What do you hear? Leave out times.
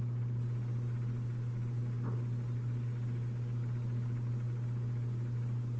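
A steady low hum, unchanging in pitch and level.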